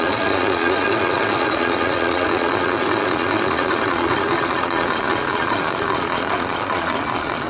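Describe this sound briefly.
Milling machine with a face mill taking a 1/16-inch-deep facing cut across an iron vise casting: steady cutting and spindle noise with a held ringing tone. The machinist judged this pass right on the verge of chatter.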